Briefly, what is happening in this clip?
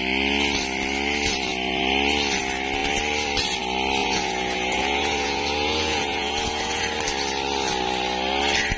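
Backpack brush cutter engine running at high revs, its pitch rising and dipping repeatedly as the blade cuts through dry grass and weeds.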